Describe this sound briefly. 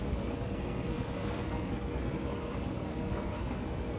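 Jet aircraft engines running nearby: a steady, loud rumble and hiss with a constant whine over it.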